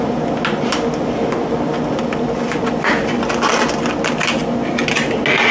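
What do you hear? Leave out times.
Clear plastic clamshell packaging of an NVMe SSD being handled and opened: scattered sharp clicks and taps of hard plastic.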